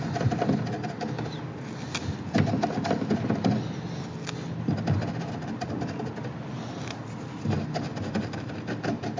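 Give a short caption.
Dry fake grass and scenic moss rustling and crackling as they are handled and pressed onto a model.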